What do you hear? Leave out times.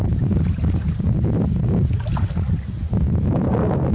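Wind buffeting the microphone: a steady, heavy low rumble throughout, with the broken hiss of moving air above it.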